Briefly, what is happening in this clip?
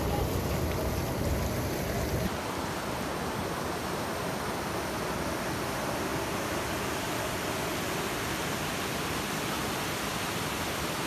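Fast water rushing and cascading over rock ledges in a stream, a steady full white-noise roar.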